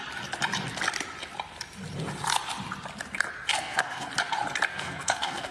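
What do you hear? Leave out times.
Giant panda biting and chewing a bamboo shoot: continuous crunching with many sharp cracks and wet smacks.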